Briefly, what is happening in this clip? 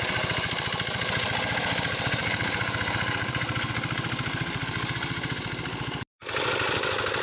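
Small single-cylinder diesel engine of a Quick Capung Metal two-wheel hand tractor running steadily under load as it ploughs a flooded rice paddy.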